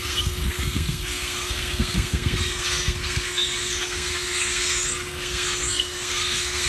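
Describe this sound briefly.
Wind buffeting the microphone in gusts, with many birds chattering in the trees overhead as short scattered calls. A faint steady hum runs underneath.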